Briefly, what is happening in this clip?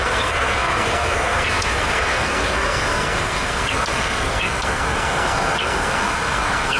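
Small birds giving many short, high, quick chirps scattered through a meadow soundscape, over a steady low rumble.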